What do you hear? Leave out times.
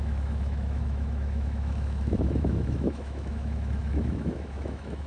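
Bobcat skid-steer loader's engine idling steadily.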